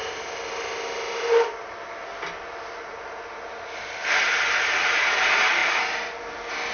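Robert Sorby Turnmaster cutter scraping into a wood blank spinning on a lathe while forming a tenon, a shaving hiss that comes in two spells: the first ending about one and a half seconds in, the second from about four to six seconds. A steady hum of the running lathe lies under it.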